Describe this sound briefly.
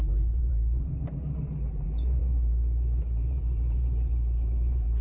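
After a quieter opening, a truck driving along a rough, overgrown trail starts abruptly, heard from a camera mounted on the outside of the vehicle: a loud, steady low rumble of engine, tyres and wind with occasional small knocks.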